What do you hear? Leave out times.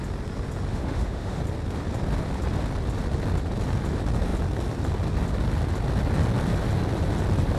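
Wind rushing over the microphone of a first-generation Yamaha R3 riding at road speed: a steady low rumble, with the bike's engine and tyre noise underneath.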